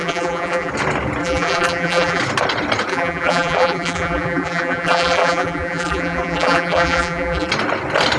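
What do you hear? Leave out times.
E-bike rolling along a concrete path.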